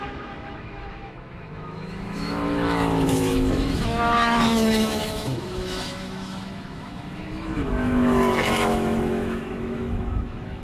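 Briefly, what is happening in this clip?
Grand-Am race cars passing at racing speed, about five of them one after another.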